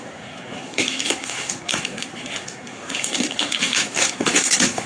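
Brown plastic packing tape on a cardboard box crinkling and crackling as it is cut and pulled away by hand: a few sharp crackles early, then a busier run of crinkling from about two and a half seconds in.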